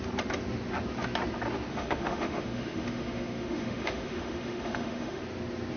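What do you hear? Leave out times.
Light metallic clicks and taps from small steel shifter parts being fitted by hand onto the shift rails inside a Tremec TR3550 transmission case.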